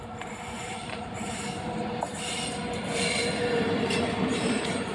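Electric locomotive hauling a freight train approaching and passing close by. Wheel-on-rail noise grows louder as it nears, with a steady whine and high, brief wheel squeals as the locomotive goes past.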